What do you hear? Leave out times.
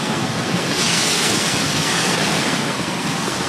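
Ocean surf breaking and washing up the sand.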